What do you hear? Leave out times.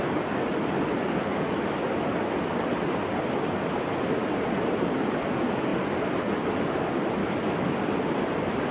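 Rocky forest stream rushing and splashing over boulders in small rapids: a steady, even rush of water.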